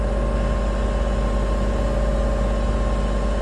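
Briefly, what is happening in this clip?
A steady low mechanical hum.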